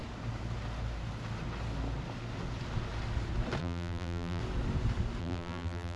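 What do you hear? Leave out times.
Motorboat engine running steadily as the boat cruises past offshore, with wind buffeting the microphone and small waves washing against the shore rocks.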